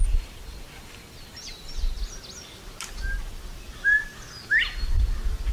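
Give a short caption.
Small birds chirping and calling in short whistled notes.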